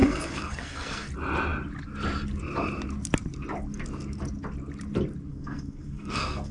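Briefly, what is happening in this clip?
Small clicks, knocks and water sounds of fishing gear being handled in a boat, over a steady low hum.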